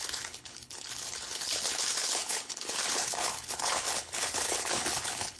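Clear plastic packaging around a bundle of small drill bags crinkling as hands turn it over and work it open, in an uneven run of crackles.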